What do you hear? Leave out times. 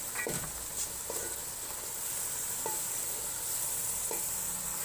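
Hot oil and tomato masala sizzling steadily in a steel pot as chopped, freshly washed spinach is dropped in.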